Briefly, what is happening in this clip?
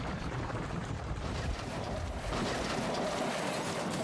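Train running at speed past the listener: a loud, continuous rushing rattle of wheels and carriages.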